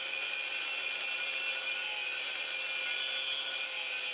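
Makita angle grinder with a cut-off disc cutting through a thick bar of hard old iron: a loud, steady grinding whine.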